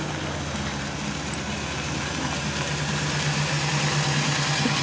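Daihatsu Midget three-wheeler's small two-stroke engine running steadily at low speed as it drives up, growing a little louder as it comes close.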